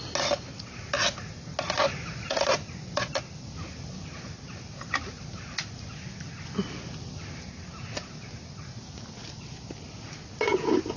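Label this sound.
cutlery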